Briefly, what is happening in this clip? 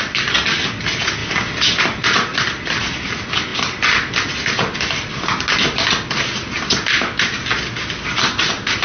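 A tarot deck shuffled by hand.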